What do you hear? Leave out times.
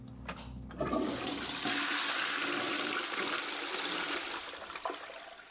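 Concealed-cistern toilet flushed with its wall-mounted dual-flush button.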